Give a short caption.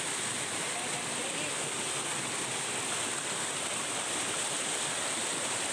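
Small mountain stream cascading over boulders in white water, a loud, steady rush close to the microphone.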